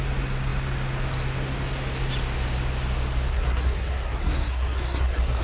audresseles, hinterhof in meernähe
morgens, vögel in einem innenhof nahe dem meer
fieldrecordings international:
social ambiences, topographic fieldrecordings